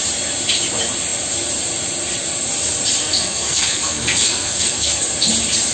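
Handheld shower head spraying water onto a wet boxer dog's coat: a steady hiss with irregular splashes.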